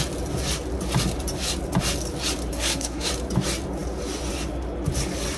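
Silicone spatula stirring raw rice and diced sausage in a nonstick saucepan: a rhythmic scraping and shuffling of grains, about three strokes a second, with a few sharper knocks of the spatula against the pot. The rice is being toasted dry in the sausage fat until it starts to brown.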